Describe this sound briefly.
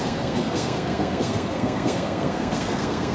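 Coal hopper cars of a freight train rolling past slowly.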